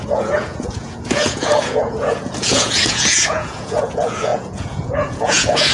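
A dog barking and yapping repeatedly in short calls, over sharp bursts of noise from gloved punches during light boxing sparring.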